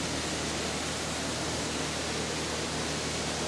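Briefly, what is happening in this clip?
High-pressure washer spray hissing steadily against a combine harvester's body, with a faint steady low hum underneath.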